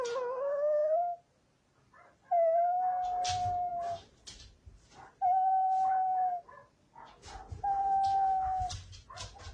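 Gravely ill puppy crying in distress: four long, whining cries of steady pitch, one every two to three seconds. Soft rustling of a fleece blanket between the cries.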